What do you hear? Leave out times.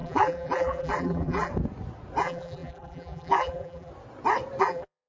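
Labrador retriever barking repeatedly: short, sharp barks in pairs and quick runs over a steady low background rumble.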